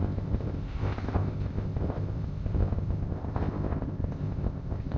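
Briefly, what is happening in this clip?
Wind rushing over the microphone of a camera on the outside of a moving van, with the van's engine running as a steady low drone and road noise underneath.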